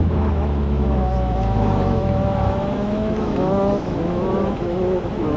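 Car engine at low revs as the car brakes hard and rolls slowly, the low drone fading about halfway through. A wavering higher-pitched tone runs over it from about half a second in.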